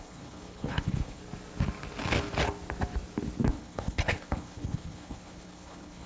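A run of irregular soft knocks and clicks, about a dozen over four seconds, over a steady electrical hum.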